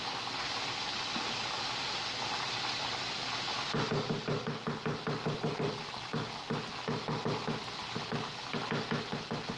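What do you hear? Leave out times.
Cleaver chopping garlic on a thick wooden chopping block.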